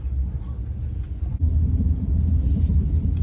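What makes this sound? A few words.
train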